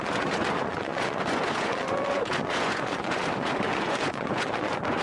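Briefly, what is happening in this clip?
Wind buffeting the camera microphone: a steady rushing noise with rapid gusty flutter and no letup.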